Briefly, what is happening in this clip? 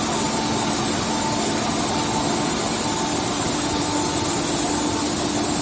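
Kolbus KM 600 perfect binder's gathering line running: a steady mechanical clatter over a low hum.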